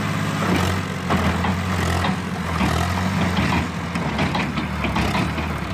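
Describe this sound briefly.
Tractor diesel engine running under load.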